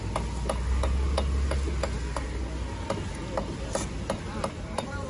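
Cleaver chopping a fish on a wooden log chopping block, sharp knocks about three a second in a fast steady rhythm.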